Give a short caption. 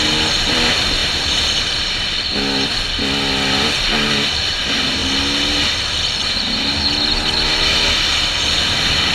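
Dirt bike engine running while riding a dirt trail, its revs rising and falling in short runs as the rider accelerates and shifts, with steady wind noise on the helmet-mounted camera.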